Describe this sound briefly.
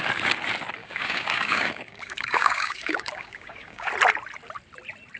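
Pond water sloshing and splashing in irregular surges around a person wading chest-deep and handling a fishing net in the water.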